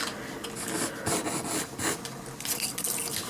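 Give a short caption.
Pencil scratching on paper in short, quick strokes, sketching fur.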